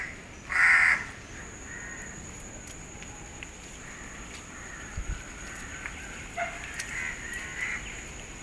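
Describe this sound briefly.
Crows cawing in short runs of two or three calls, several times over, above a thin steady high tone.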